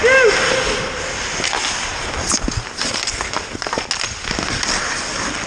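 A short one-syllable shout just after the start, then, from about one and a half seconds in, a run of sharp clacks and scrapes of hockey sticks and skates on the ice.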